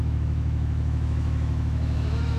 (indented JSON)
{
  "title": "Trelissick Landing for King Harry Ferry, UK - King Harry ferry arriving at Trelissick",
  "date": "2013-03-05 16:00:00",
  "description": "Recorded on Falmouth University Field Trip with students from Stage 2 'Phonographies' module:\nSoundfield SPS200 recorded to Tascam DR-680, stereo decode",
  "latitude": "50.22",
  "longitude": "-5.03",
  "altitude": "22",
  "timezone": "Europe/London"
}